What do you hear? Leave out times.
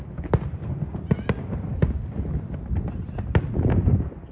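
Irregular sharp cracks and knocks, many of them, over a low rumble and the murmur of voices.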